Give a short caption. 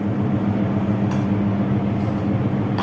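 A steel spoon clinking against steel bowls as curd-soaked rice is spooned from one bowl into another: a faint clink.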